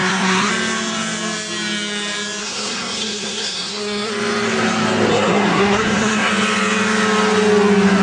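Several two-stroke snowmobiles racing past at high revs, their engines overlapping in a steady held note, with the pitches of individual sleds shifting as they go by.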